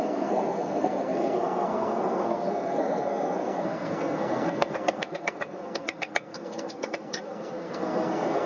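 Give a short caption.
A forge runs with a steady rushing noise.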